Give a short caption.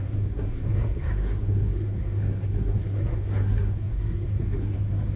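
Dishwasher running: a steady low motor hum under a wash of water, with light irregular taps through it.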